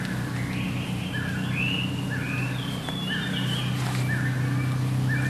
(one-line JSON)
{"title": "水上巷, TaoMi Li, Puli Township - Bird sounds", "date": "2016-03-26 06:55:00", "description": "Bird sounds\nZoom H2n MS+XY", "latitude": "23.94", "longitude": "120.92", "altitude": "525", "timezone": "Asia/Taipei"}